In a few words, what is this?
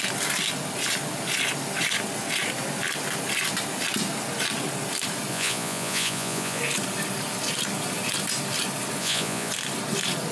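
fish scaler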